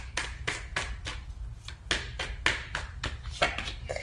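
A deck of tarot cards being shuffled in the hands: a series of soft, irregular card slaps and clicks, about three a second.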